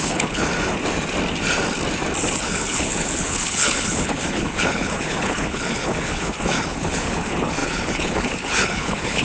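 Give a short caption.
Steady wind rush across the microphone of a camera moving at road-bike racing speed, mixed with the roll of bicycle tyres on a concrete road.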